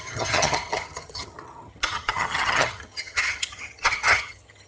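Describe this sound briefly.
Hard plastic clattering: 3D-printed track links clicking, knocking and rattling against each other and the frame in an irregular run as the track chain is handled and fitted onto the crawler.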